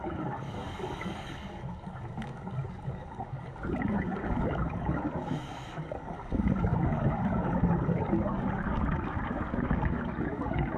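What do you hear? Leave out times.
Scuba diver's regulator breathing underwater.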